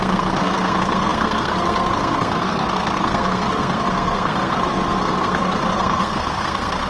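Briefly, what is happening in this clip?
Underfloor DMH17-series diesel engine of a Japanese diesel railcar (KiHa 20 / KiHa 55 type) idling steadily, heard close up beside the car, with an even low hum.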